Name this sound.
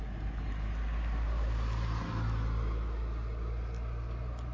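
motorcycle engine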